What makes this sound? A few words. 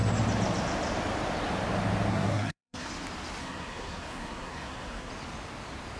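vehicle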